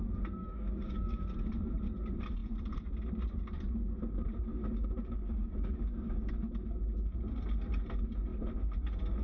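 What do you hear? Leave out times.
Subaru rally car at speed on a gravel stage, heard inside the cabin: the engine runs hard with its pitch rising and falling, over a constant rattle of sharp ticks from gravel striking the car.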